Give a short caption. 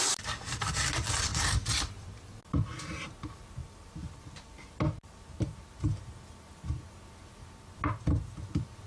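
Kitchen tap water running into a rice cooker's inner pot as rice is washed: a few short splashes first.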